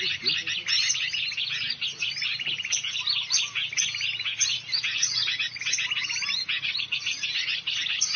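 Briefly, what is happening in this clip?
Many small birds chirping and twittering without a break, a dense high chatter with louder single chirps scattered through it.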